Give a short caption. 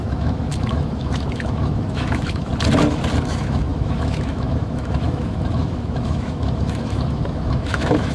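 Steady low wind rumble on the microphone, with short splashes and sloshing of shallow river water as a person wades.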